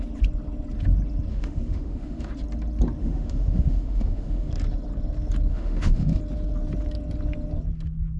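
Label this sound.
trolling motor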